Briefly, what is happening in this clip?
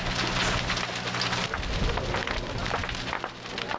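Fully involved structure fire crackling and popping, with many irregular sharp cracks from the burning wood-frame garage.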